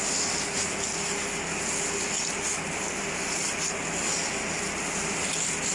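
A steady low hum and hiss of background noise, with a few faint soft crinkles and squishes from a plastic-gloved hand kneading a moist lentil, bottle-gourd and chicken kabab mixture.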